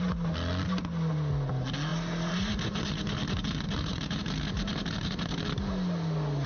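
Car engine revving hard: its pitch climbs about two seconds in, holds high with a rapid stutter for about three seconds, then falls away near the end.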